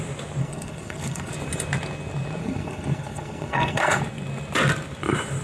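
Wood fire in a tin-can stove crackling faintly with scattered small ticks and pops. About three and a half seconds in come a few sharper, louder knocks and clicks, the loudest near the start of that cluster.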